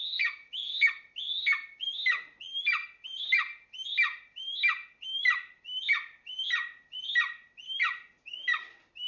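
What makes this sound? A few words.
eagle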